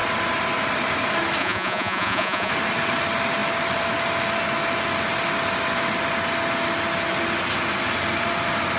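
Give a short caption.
Wood crusher (sawdust machine) running as it grinds wood into sawdust.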